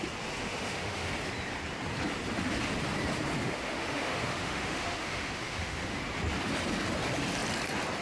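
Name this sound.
waves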